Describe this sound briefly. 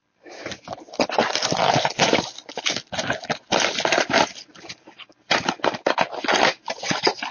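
A cardboard trading-card hobby box being handled and opened by hand: irregular bursts of scraping, crunching and tearing of cardboard and wrapping, with a few sharp knocks against the table.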